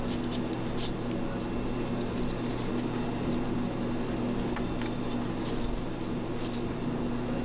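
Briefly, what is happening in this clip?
Steady mechanical hum of kitchen machinery with a few light clicks.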